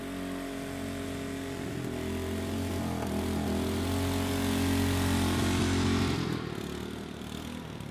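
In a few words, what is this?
lawn mower engine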